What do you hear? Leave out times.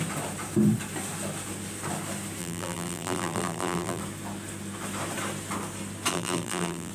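Metal tongs clinking and scraping against a frying pan and a metal tray as chicken strips are moved into the pan.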